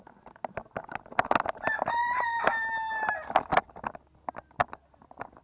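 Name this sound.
rooster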